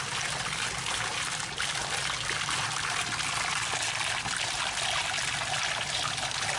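Hot-spring water pouring steadily from the spout of a stone fountain and splashing into the stone basin below.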